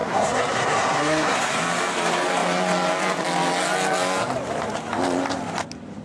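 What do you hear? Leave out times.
Folkrace cars racing on a dirt track: several engines run hard, their notes rising and falling through the gears, with sharp clicks of thrown gravel.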